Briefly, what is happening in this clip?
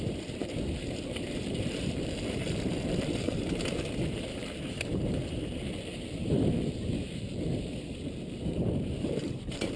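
Mountain-bike ride noise picked up by a chest-mounted GoPro: wind buffeting the camera and tyres rumbling and rattling over a dirt trail.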